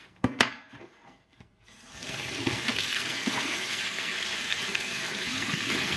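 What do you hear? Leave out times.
A sponge scrubbing a soapy kitchen sink basin in uneven rubbing strokes.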